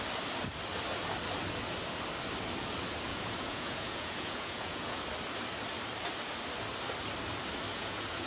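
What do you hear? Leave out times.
Heavy rain pouring steadily in a thunderstorm, an even, dense hiss.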